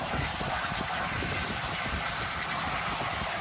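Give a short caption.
CNC plasma cutter cutting: a steady hiss from the plasma torch over a low machine hum.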